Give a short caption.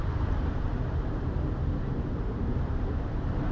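Steady low rumble of a ferry's engine under the rush of churning wake water at the stern.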